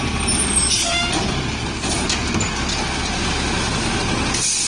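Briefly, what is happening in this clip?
Diesel engine of a Peterbilt 320 automated side-loader garbage truck idling steadily. Over it come the knocks of the automated arm lifting and dumping recycling carts and short hisses of the air brakes as the truck creeps forward and stops.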